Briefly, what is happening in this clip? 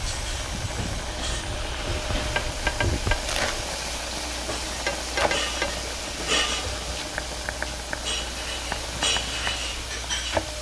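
Noodles stir-fried in a wok over a high gas flame: a steady hiss of frying, with frequent sharp clanks and scrapes of a metal ladle and utensil against the wok.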